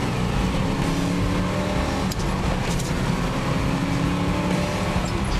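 1970 Camaro Z-28's 350 V8 accelerating, heard from inside the cabin. The engine note rises, dips briefly about two seconds in at a gear change, then rises again.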